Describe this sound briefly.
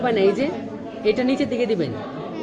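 Several people talking over one another in a room.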